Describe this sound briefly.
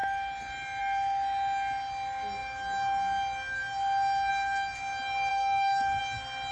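Federal Signal 2001-130 rotating outdoor warning siren sounding a tornado warning. It holds one steady pitch while its loudness swells and fades as it turns.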